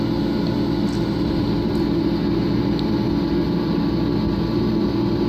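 Steady low mechanical hum over a soft hiss, unchanging throughout.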